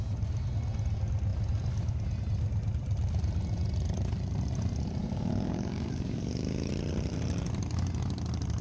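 Motorcycle engine heard from the rider's seat, a steady low rumble at low speed, then climbing in pitch as the bike accelerates from about five and a half seconds in.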